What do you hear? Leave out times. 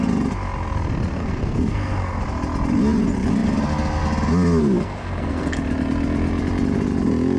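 Dirt bike engine revving hard, its pitch rising and falling over and over with quick throttle blips and brief lulls between them.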